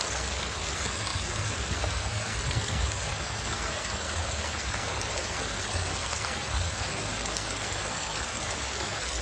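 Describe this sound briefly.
Steady rushing of a small mountain stream running over rocks, with an uneven low rumble underneath.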